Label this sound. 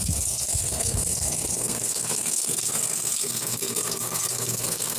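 washing machine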